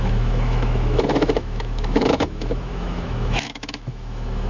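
2004 Honda Accord's 2.4-litre four-cylinder engine idling, heard from inside the cabin, with a few sharp clicks and knocks as the automatic gear shift lever is handled.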